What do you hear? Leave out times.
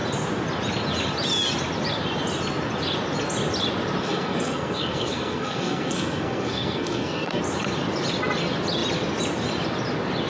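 Small birds chirping in short, high notes, over and over, above a steady background hiss of outdoor noise.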